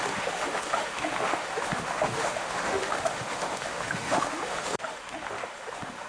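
Splashing and patter of water, with many small scattered clicks; the sound changes abruptly about four and a half seconds in.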